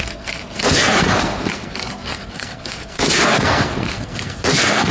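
Gunfire from the rifle mounted on a quadruped robot dog: three short bursts of rapid shots, about a second in, just past three seconds and near the end.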